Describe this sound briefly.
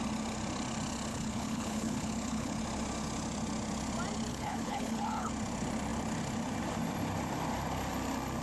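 Twin-turbine MD Explorer air ambulance helicopter running at take-off power and lifting off.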